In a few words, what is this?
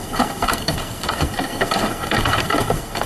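clicks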